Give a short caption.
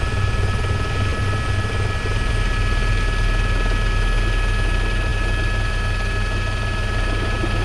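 Tour helicopter heard from inside its cabin in flight.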